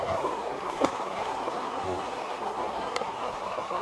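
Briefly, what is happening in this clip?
Shallow stream running over stones, a steady rush of water.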